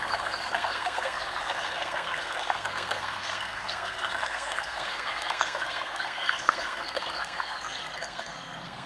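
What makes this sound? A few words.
stream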